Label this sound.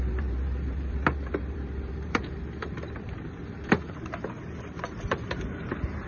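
vehicle engine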